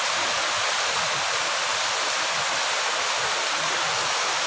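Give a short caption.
Heavy downpour: rain falling steadily on foliage and roofs, a dense even hiss.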